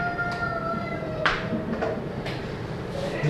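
Whiteboard marker squeaking as it writes: thin, drawn-out squeals that slide slightly in pitch, broken by a few sharp ticks of the marker tip, the sharpest about one and a half seconds in.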